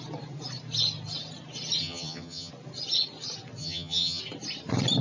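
House sparrow chirping: short, faint chirps about once a second. A short, louder knock comes about four and a half seconds in.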